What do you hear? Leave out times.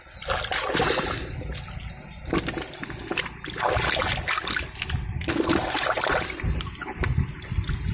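Shallow muddy water splashing and sloshing as a person wades through it, in short irregular splashes.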